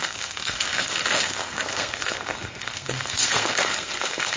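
Plastic packaging crinkling and rustling as a shirt is worked out of its bag, with one sharper crackle about three and a half seconds in.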